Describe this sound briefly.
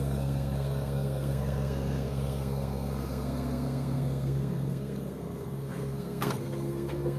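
Diesel engines of a Hitachi excavator and an Isuzu Elf dump truck running steadily.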